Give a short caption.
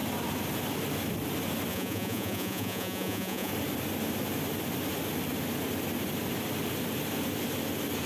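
Rice mill machinery running with a steady, loud mechanical din and a low hum.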